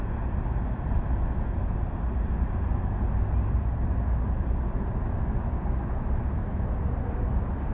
canal, Drava river, Maribor - subtle noise of water flux
steady flow of water, slightly waved with southwestern winds, traffic hum from left and right side